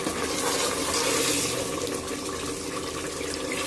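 Tomato and spice masala frying in oil in an aluminium pressure cooker, a steady sizzling hiss, with a metal ladle stirring and scraping the pot now and then. The oil has separated and come to the top: the masala is nearly fully fried.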